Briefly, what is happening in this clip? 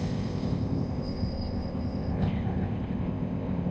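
Cummins ISL9 diesel engine of a 2011 NABI 40-SFW transit bus, heard from inside the cabin, running with one steady low tone as the bus moves.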